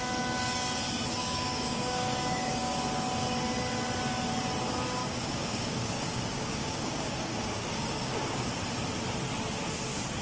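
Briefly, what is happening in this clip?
Anderson PTP-3013 CNC machining centre's router spindle whining steadily as it mills a wooden panel, over a steady rushing hiss of machine noise.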